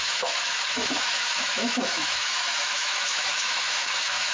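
Fried rice with diced vegetables and ham sizzling steadily in a hot pan, with a few light knocks of a plastic rice paddle in the first couple of seconds.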